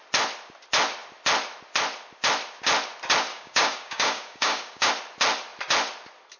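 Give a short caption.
Rapid semi-automatic fire from an AR-style pistol chambered in 5.7x28mm, a magazine dump: about twenty sharp shots, each with a short echoing tail.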